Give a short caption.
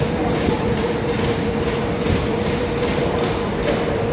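SMRT C151B metro train moving off along the elevated track.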